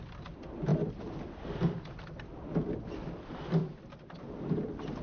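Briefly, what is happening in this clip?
Sculling oars working through river water in a steady rowing rhythm.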